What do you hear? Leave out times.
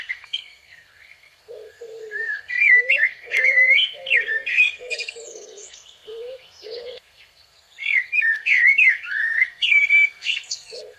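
Birds chirping and twittering.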